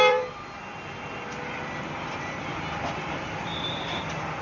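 A short, loud horn blast of about half a second from a Hino AK8 bus, followed by the bus's diesel engine running steadily under cabin noise.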